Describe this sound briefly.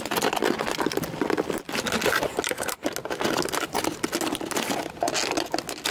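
Cardboard and plastic packaging crinkling and rustling as a model horse is unpacked from its box, with scattered clicks of pliers working the ties that hold it to the box backing.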